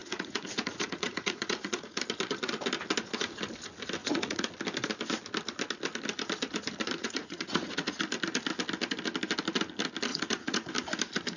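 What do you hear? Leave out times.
Several lambs sucking milk from the rubber teats of a multi-teat bucket feeder: rapid, overlapping sucking clicks that keep going without a break.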